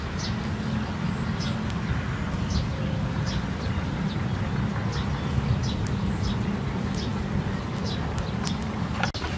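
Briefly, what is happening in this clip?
Outdoor ambience.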